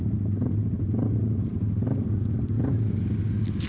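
Motorcycle engines idling together at a standing start, the nearest a Yamaha R15 V3's single-cylinder engine, with a few short throttle blips about a second apart.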